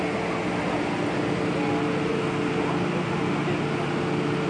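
Steady hum and hiss of a stationary MTR M-Train's air conditioning and on-board equipment, with a few constant droning tones, heard through its open doors onto an underground platform.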